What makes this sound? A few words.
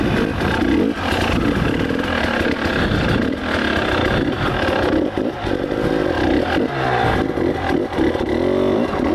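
dirt bike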